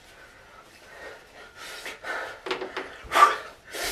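A man breathing hard into a handheld microphone: after a moment of quiet come several short, breathy puffs and gasps, the loudest near the end.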